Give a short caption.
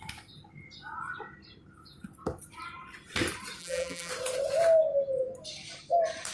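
Small metal bag-lock parts and panels handled on a workbench: scattered sharp clicks and taps.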